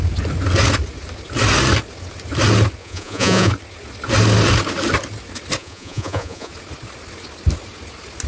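Sewing machine stitching in five short bursts, about one a second, as a fabric strip is fed along a blouse neckline a few stitches at a time. A few faint clicks follow.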